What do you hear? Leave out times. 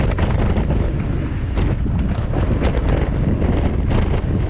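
Mountain bike descending loose gravel singletrack at speed: wind buffeting the microphone over the tyres crunching on stones and the bike rattling over rocks.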